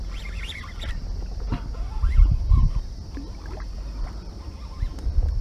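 Rustling and movement noise as the angler shifts about in the tall bankside grass with the rod, over a low rumble of wind and handling on the microphone and a steady high-pitched hum. A louder burst of rustling begins near the end.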